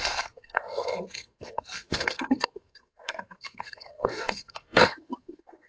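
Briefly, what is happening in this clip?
Close-miked eating sounds from a mouthful of instant noodles being chewed: a run of short, wet mouth noises.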